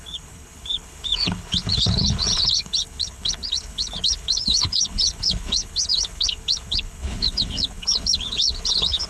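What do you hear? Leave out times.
Day-old chicks peeping: runs of short, high chirps that slide downward, coming thick and fast for much of the time, with soft knocks and rustling among them.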